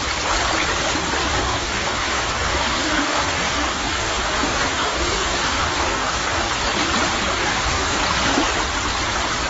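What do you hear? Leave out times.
River water rushing steadily, the river running high after heavy rain.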